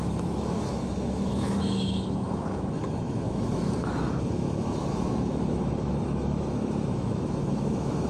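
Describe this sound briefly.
Motorcycle engine running steadily while riding on a wet road, under a constant rush of road and wind noise.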